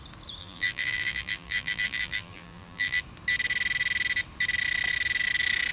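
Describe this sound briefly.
Handheld metal-detecting pinpointer probe buzzing as it is swept through loose soil.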